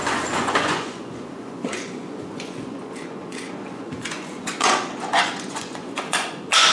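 Cloth rustling as a bundle on a couch is rummaged through, then a handful of sharp plastic clacks and clicks as toy handguns are picked up and handled, about five of them in the second half.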